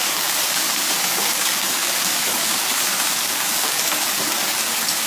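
Rain falling steadily: an even hiss with occasional sharp ticks of drops striking.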